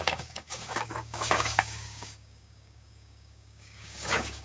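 Thin, printer-paper-weight coloring book pages rustling as a page is turned by hand: a run of soft crinkles and brushes over the first two seconds, then one more short brush of a hand on the paper near the end.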